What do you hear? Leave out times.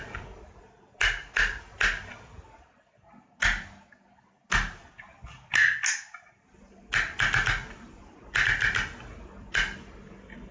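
Handheld embossing label maker (letter pliers) being worked.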